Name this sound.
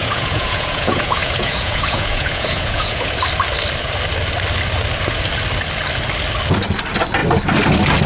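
pigs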